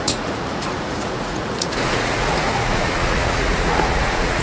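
Steady rushing noise with no clear source, with a couple of light clicks near the start; about two seconds in it turns fuller and a little louder.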